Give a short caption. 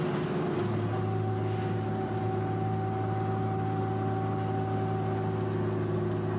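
Cummins ISL inline-six diesel engine of an Orion VII transit bus running steadily at highway speed, heard from inside the passenger cabin together with road noise.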